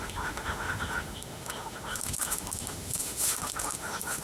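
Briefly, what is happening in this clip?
A wet nylon cast net being handled and picked clean by hand.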